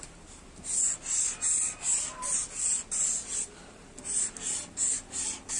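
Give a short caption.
Felt-tip marker drawing a zigzag line on paper laid on a clipboard.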